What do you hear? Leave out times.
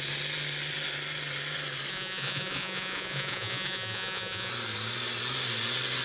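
Hot farm class pulling tractor's diesel engine running at high revs.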